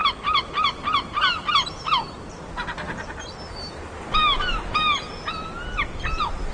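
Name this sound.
waves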